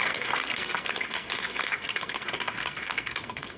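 Audience applauding with dense, rapid clapping to welcome a speaker to the podium; the clapping stops near the end.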